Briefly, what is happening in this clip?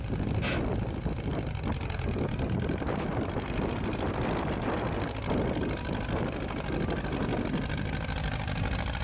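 International 284 compact tractor's engine running as the tractor is driven, its note rising and falling a little.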